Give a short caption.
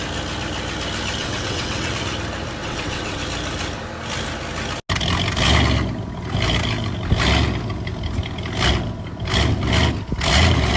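Old rat-rod pickup engine idling.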